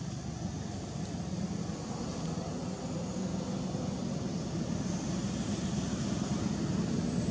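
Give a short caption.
A steady low engine rumble, slowly growing louder.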